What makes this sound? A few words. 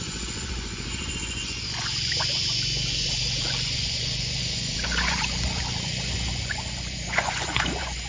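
water splashing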